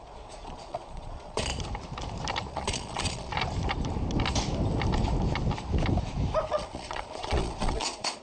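Running footsteps thudding in a quick, uneven rhythm, with gear rattling and the camera jostling, starting about a second in. Near the end, a quick run of sharp cracks from an airsoft pistol firing.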